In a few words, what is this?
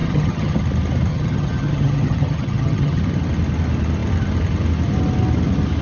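ATV engine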